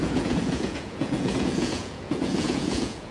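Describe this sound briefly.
Wheels of a container freight train hauled by an EH500 electric locomotive, clattering over rail joints at speed.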